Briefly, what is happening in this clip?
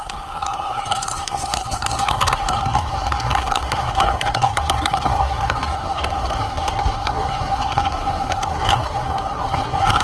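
Mountain bike descending a dirt trail: wind buffeting on the microphone and the bike rattling.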